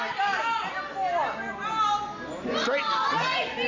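Overlapping voices of people watching the match, shouting and chattering over one another, busiest in the first second and a half and again near the three-second mark.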